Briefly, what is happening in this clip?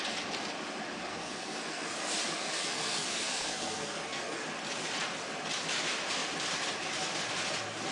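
Steady running noise of compressed-air and paint-booth equipment during spray painting.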